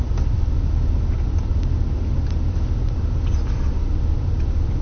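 Car engine idling, a steady low rumble heard from inside the cabin, with a few faint clicks over it.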